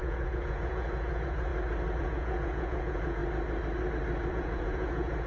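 Railway vehicle standing at the platform with its engine idling: a steady, even hum with a low rumble and a constant mid-pitched drone.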